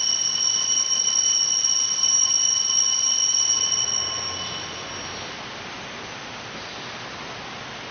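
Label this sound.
altar bell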